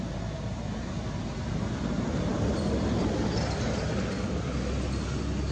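A motor vehicle's engine running, swelling about one and a half seconds in to a steady low hum with a rumble.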